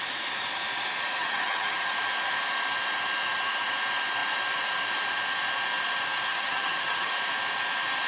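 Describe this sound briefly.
Heat gun blowing steadily with a high whine, heating an aluminium chainsaw crankcase so the bearing bore expands for a tight bearing, with beeps from an infrared temperature gun taking readings.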